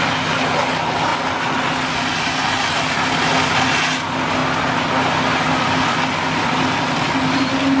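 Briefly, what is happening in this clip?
Fire engine's diesel engine running steadily at pumping speed while its deck gun flows water onto the fire, over a steady rush of water and fire.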